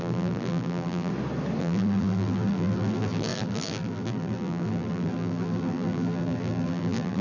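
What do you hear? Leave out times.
Truck on a Sno Trex track system driving over snow.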